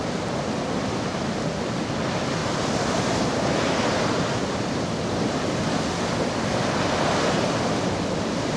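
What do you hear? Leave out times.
Geyser erupting: a steady rush of splashing water and venting steam that swells and eases a little, with some wind on the microphone.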